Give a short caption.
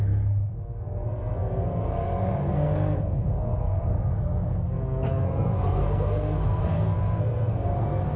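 Ford GT's twin-turbo V6 heard from inside the cabin at full race pace, its pitch climbing again and again as it is driven hard up through the gears.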